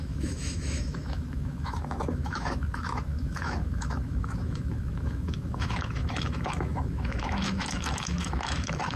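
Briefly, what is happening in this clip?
Mini goldendoodle chewing and crunching her food.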